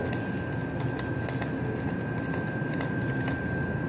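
1000-peso banknotes being counted by hand, the paper notes flicked one after another in short soft clicks, over a steady room hum with a constant high tone.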